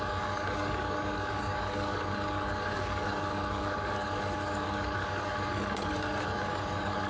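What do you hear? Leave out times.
Kuvings C7000 slow juicer running, a steady motor hum with juice churning in the chamber as it presses the produce.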